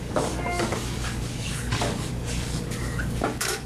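Metal tools and parts clattering and knocking as they are handled at a workbench, with a quick run of louder knocks near the end, over a steady low hum.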